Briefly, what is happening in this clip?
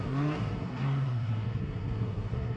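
Snowmobile engine revving hard through deep powder.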